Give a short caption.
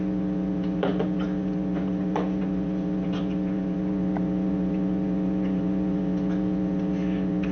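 A steady electrical hum from a faulty recording microphone.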